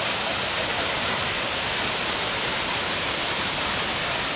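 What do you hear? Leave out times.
A tall, multi-tiered waterfall pouring down a rock face: a steady, unbroken rush of falling water.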